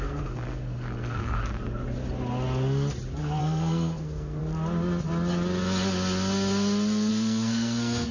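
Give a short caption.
Turbocharged Mitsubishi Lancer's 4G15 MIVEC four-cylinder engine driven hard, revving up and falling back over and over as the car accelerates and brakes, with tyres squealing at times.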